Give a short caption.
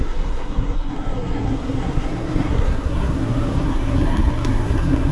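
Tanker truck's diesel engine and road noise heard inside the cab, a steady drone while driving.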